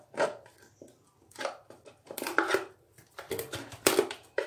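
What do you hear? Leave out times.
A jar of chocolate curls being handled and tipped out by hand: scattered clicks, taps and rustles.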